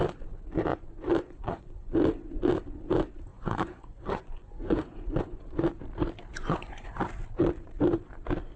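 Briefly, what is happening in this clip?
Ice dusted with matcha and milk powder being bitten and chewed close to a clip-on microphone.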